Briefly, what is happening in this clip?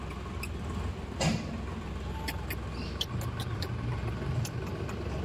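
Steady low rumble of an idling vehicle engine.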